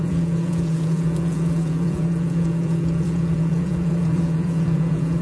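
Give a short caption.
Loud, steady hum of a running kitchen appliance, one low tone with fainter tones above it.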